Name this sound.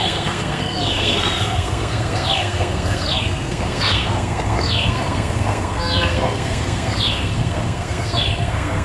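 bird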